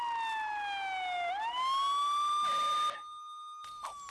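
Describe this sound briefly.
Police siren wailing: each cycle holds a high pitch, slides slowly down.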